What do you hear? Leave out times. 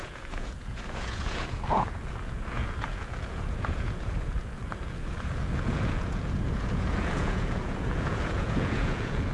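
Heavy wind buffeting on a helmet-mounted camera microphone during a fast mountainboard descent, over the rumble of the board's wheels rolling on a gravel trail, with a couple of brief scrapes.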